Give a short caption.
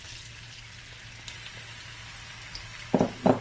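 Sliced onions dropped into hot oil in a nonstick pan, sizzling steadily.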